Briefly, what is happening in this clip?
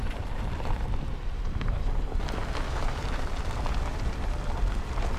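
Wind buffeting a microphone mounted on the hood of a pickup truck, with tyre and road noise from driving a gravel road.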